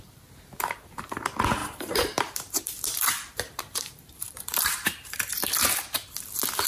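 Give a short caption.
Hands squeezing and folding glossy slime, giving irregular sticky crackles and pops.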